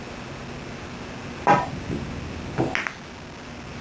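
A pool cue tip strikes the cue ball with a sharp click at a little under lag speed, played with high right english. About a second later there is a softer knock as the cue ball kicks off the cushion, then a sharp, ringing click as it hits the 7 ball, with a faint knock just after. A low room hum runs underneath.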